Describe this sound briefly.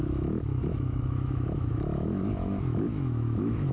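Yamaha YZ450F dirt bike's single-cylinder four-stroke engine under way on a trail, its revs rising and falling steadily as the throttle opens and closes.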